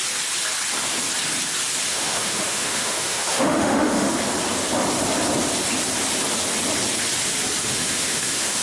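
Heavy thunderstorm rain pouring down and splashing on paving. About three and a half seconds in, a low rumble of thunder rises and rolls on for several seconds.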